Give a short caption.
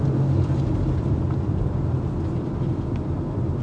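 The BMW X3 M40i's 3.0-litre twin-scroll turbocharged straight-six, with its stock exhaust, is heard from inside the cabin under way. The revs climb.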